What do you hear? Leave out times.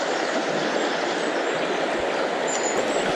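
Fast-flowing river current running over its bed, a steady rushing wash of water.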